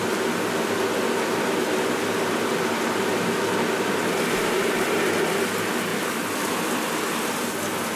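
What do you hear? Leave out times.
Water spraying from shower heads and splattering onto hard surfaces and a metal bowl: a dense, steady hiss like heavy rain, with a few steady low tones held beneath it.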